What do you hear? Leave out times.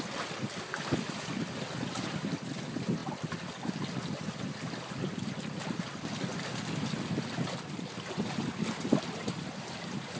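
Wind buffeting the microphone over the rush of water along the hulls of a catamaran under sail.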